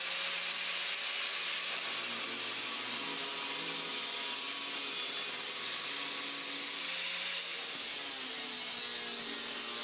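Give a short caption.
DeWalt angle grinder with a thin cut-off wheel cutting through 18-gauge sheet steel, running loud and continuously, its pitch wavering up and down as the wheel works through the cut.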